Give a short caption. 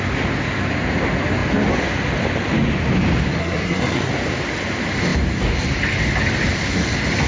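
A mobile crane and its hydraulic system running steadily with a low hum while powering a rotary brush machine for cleaning gondola wagons. A few sharp metal clanks sound over it.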